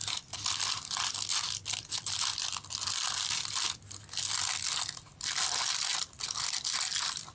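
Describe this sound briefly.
Packaging being handled and rummaged.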